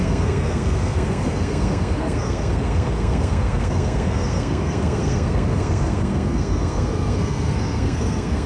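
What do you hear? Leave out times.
Steady low outdoor rumble.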